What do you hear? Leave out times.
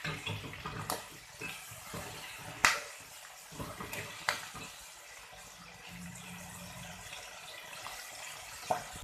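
Flour-coated chicken feet deep-frying in a stainless steel pot of hot oil: a steady sizzling hiss, with sharp knocks and pops scattered through it as the pieces are stirred with a wooden spatula and chopsticks.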